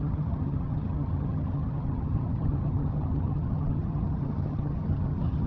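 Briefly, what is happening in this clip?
KTM 390 Adventure's single-cylinder engine running at a steady pace while riding, under steady wind and road noise.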